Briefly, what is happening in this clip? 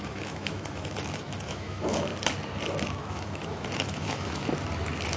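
A small clear plastic packet crinkling and crackling as fingers pick it open, in irregular short crackles with a few light clicks from handling.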